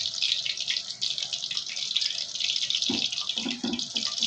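Flour-coated chicken deep-frying in hot oil in a wok: a steady crackling sizzle, with a few soft knocks about three seconds in.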